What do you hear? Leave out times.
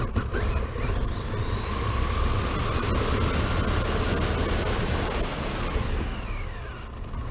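Traxxas Slash RC truck's electric motor and drivetrain whining up and down through repeated bursts of acceleration and slowing, heard from a camera on the truck itself, over constant rumble and rushing noise from the road.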